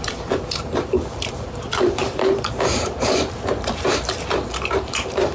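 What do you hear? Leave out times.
Close-up chewing and biting of pork and rice eaten by hand, a steady run of wet smacks and crunchy clicks.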